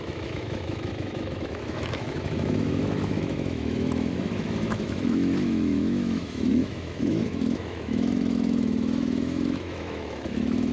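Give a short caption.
Dirt bike engine revving in short throttle bursts, its pitch rising and falling as it picks its way through thick brush. Branches scrape and snap against the bike between bursts.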